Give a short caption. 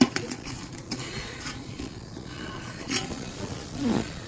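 Folded paper bills being pushed through the slot of a tin money bank.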